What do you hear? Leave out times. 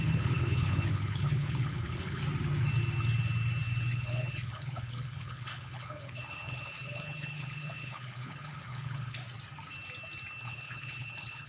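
Tap water running from a pipe into a large plastic tub, splashing steadily into the water already in it, swelling and easing in loudness.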